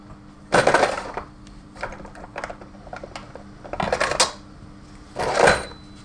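Small metal tools and parts on a workbench clinking and clattering as they are rummaged through in a search for flux. It comes in several bursts, with scattered small clicks between them. The loudest burst is about five and a half seconds in and ends in a brief metallic ring, over a faint steady hum.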